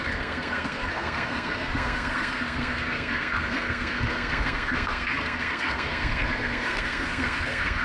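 Steady rushing, water-like noise with a low, uneven rumble underneath: water moving around a small fishing boat.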